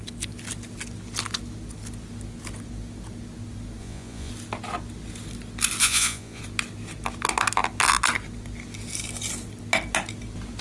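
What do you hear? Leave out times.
Hands squishing and stretching glossy slime, with sticky crackling and popping.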